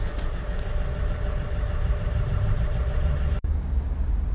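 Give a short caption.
Vauxhall Movano 2.2 DTI four-cylinder turbodiesel engine idling steadily.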